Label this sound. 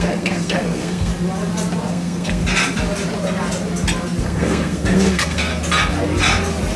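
cutlery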